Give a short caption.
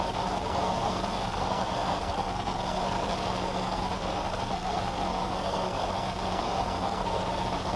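Steady in-cabin noise of a car cruising on a highway at about 110 km/h: tyre and wind noise with a constant low engine hum, unchanging throughout.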